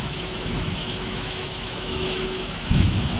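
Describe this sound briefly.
Steady rain falling, an even hiss.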